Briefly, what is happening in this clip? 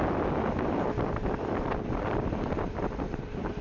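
Wind rushing over the microphone of a Yamaha Tricity three-wheeled scooter on the move, with its engine hum and road noise steady underneath.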